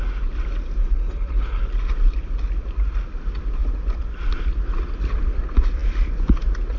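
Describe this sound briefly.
Wind buffeting the microphone over water sloshing around a stand-up paddleboard at sea, with a few sharp knocks.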